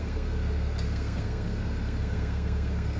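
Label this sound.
car interior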